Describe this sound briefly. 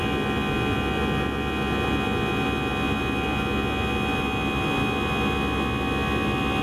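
Airbus A320 jet engines at takeoff thrust, heard inside the cabin from a window seat over the wing: a steady engine roar layered with several high fan whines, through the takeoff roll and climb-out.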